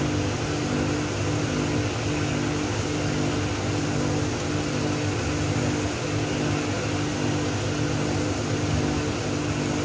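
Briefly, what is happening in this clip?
Coffee roaster's cooling tray running, its rotating stirring arms sweeping freshly roasted peaberry beans round: a steady machine hum with an even hiss of moving beans and air.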